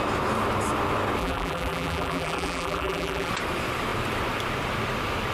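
Steady road and tyre noise with engine hum, heard from inside a car cruising at highway speed.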